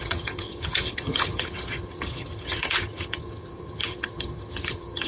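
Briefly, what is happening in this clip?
Origami paper being folded by hand: irregular crisp clicks and crinkles as creases are pressed and flaps are shaped, with soft rustling between them.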